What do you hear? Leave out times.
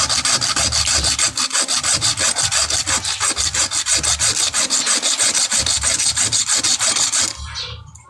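Bare hacksaw blade, held in the hand, sawing into the case of a small box capacitor in fast, even strokes.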